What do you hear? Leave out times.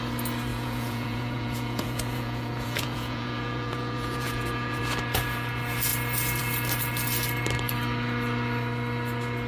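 Steady electric hum of an idle industrial sewing machine's motor, with a few light handling clicks.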